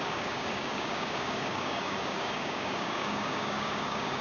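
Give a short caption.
Skyranger microlight's Rotax 912 flat-four engine and propeller running steadily, heard from the cockpit under a heavy rush of wind.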